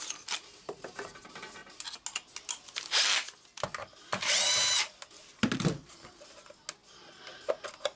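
Cordless screwdriver running in two short bursts, the second a half-second motor whine about four and a half seconds in, as it backs screws out of a hammer drill's plastic top cover. Small clicks and knocks of the tool against the housing come in between.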